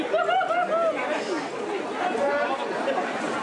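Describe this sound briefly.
Crowd chatter: many people talking at once, with no single voice standing out, at a steady loud level.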